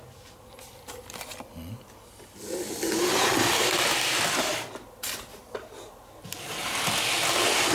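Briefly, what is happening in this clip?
HO scale Fleischmann model electric train running along the track, its small motor and wheels giving a steady whir. It comes in three runs.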